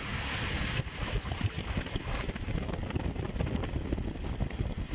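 Wind buffeting the phone's microphone on a moving motorcycle: a heavy, uneven rumble of rushing air with road and engine noise underneath.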